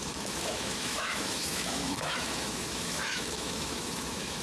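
A spatula scraping sautéed sardines, egg and spinach out of a frying pan onto rice: several soft, short scrapes and light knocks over a faint hiss.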